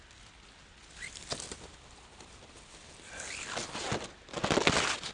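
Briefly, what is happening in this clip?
Moss and dry twigs being parted and pulled by hand close to the microphone.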